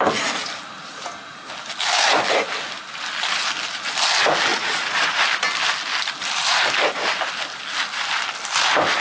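Chef's knife slicing through a bunched handful of fresh spinach on a bamboo cutting board: a crisp crunching cut about every two seconds, five in all, with lighter cuts between.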